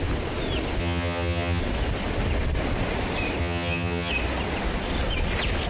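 Rural outdoor ambience: a steady low rumble with a few short, falling bird chirps scattered through.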